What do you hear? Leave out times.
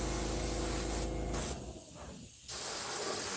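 Airbrush spraying alcohol-based ink onto a latex mask.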